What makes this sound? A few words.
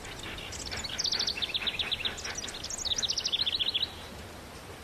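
bird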